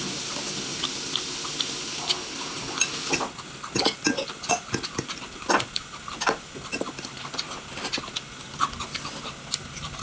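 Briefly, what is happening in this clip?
Eating sounds: irregular sharp clicks and taps of a metal fork against a ceramic bowl, with chewing and mouth sounds.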